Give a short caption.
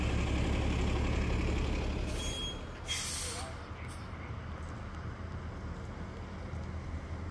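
City transit bus engines and road traffic.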